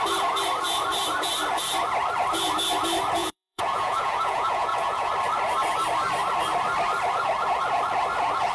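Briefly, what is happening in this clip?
Emergency vehicle siren sounding in a fast yelp.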